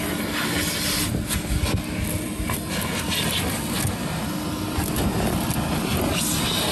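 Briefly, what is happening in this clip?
1969 Electrolux Model 1205 vacuum cleaner running, its crevice tool rubbing and scratching irregularly over car carpet as it sucks up dirt.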